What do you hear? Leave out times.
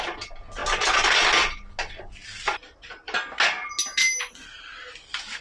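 Red steel engine crane being handled and unfolded.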